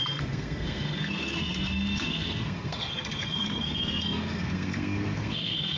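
Light clicking and rattling of small plastic fittings and tubes as an injector back-leakage test kit is pushed onto a diesel engine's injector return ports. Underneath is a low background hum, with faint high-pitched tones coming and going.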